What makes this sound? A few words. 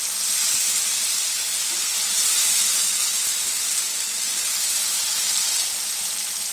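frying food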